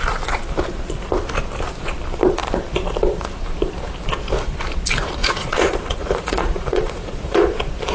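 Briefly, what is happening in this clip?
Close-miked chewing of a mouthful of gimbap.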